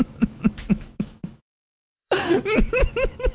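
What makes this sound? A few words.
laughter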